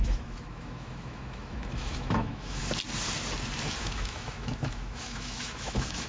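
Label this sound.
vehicle cab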